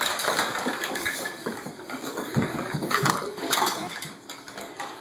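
Plastic toy food clattering and scattering across a wooden floor as a toddler slides into the pile and sweeps through it. Loud rattles come at the start and again a little past halfway.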